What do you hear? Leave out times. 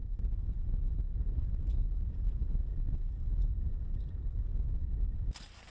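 Wind buffeting the microphone.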